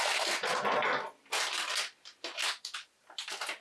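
Plastic minifigure blind bags being crinkled and torn open by hand: a dense crackle for about the first second, then scattered short crinkles.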